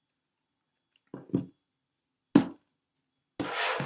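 A deck of tarot cards being cut into piles and set down on a desk: two soft taps about one and a half seconds in, a sharper, louder tap a second later, then more card handling near the end.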